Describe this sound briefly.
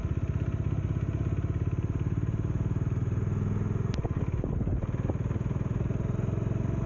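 Motorcycle engine running steadily while riding, a fast even pulsing with its low hum.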